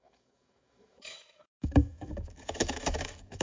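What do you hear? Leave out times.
Cat gnawing the edge of a cardboard box, close up.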